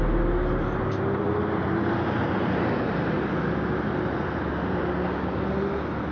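Motorcycle riding along a highway: steady wind and road rush with the engine note rising slowly in pitch as it picks up speed.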